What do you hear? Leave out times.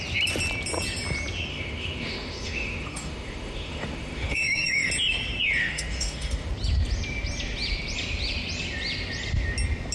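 Small birds calling outdoors: repeated runs of short, quick chirps that come and go through the whole stretch.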